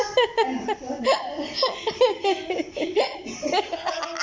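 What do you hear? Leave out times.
People laughing hard in repeated bursts, with the higher laughter of a small child among them.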